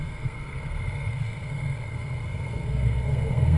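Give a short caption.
Mercedes-Benz C250 Coupe driving.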